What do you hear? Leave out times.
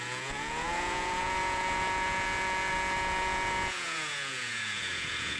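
Kioritz 253 brush cutter's small two-stroke engine running at idle.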